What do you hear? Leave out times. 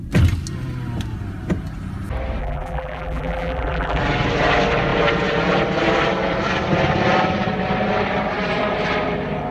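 Road rumble inside a moving car, with a few sharp knocks.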